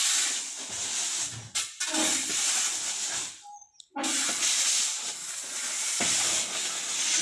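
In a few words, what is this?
sand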